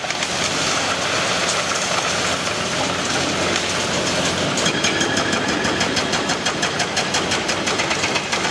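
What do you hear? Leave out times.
Caterpillar 349E excavator's diesel engine running hard under load while its hydraulic breaker hammer pounds a concrete wall.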